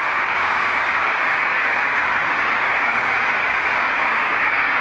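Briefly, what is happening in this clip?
A loud, steady hiss of noise that stays the same throughout, with no voices or distinct events in it.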